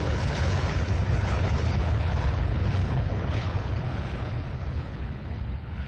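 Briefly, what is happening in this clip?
Jet engine roar from a Blue Angels F/A-18 Super Hornet's twin turbofans as the jet flies past.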